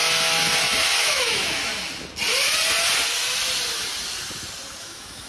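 Motor vehicles passing close by on a street, an engine and tyre noise swelling and sweeping past. The traffic noise fades over the last couple of seconds.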